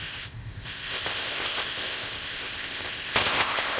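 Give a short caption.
Propane hissing out of the small vent valve on a transfer hose as the line is purged of gas.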